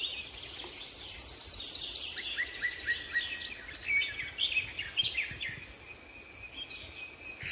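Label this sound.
birds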